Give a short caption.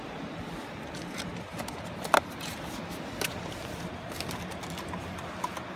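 Steady rush of stream water with a scatter of small clicks and taps from handling fishing gear and a wicker creel.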